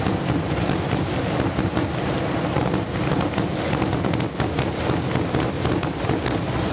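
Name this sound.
fireworks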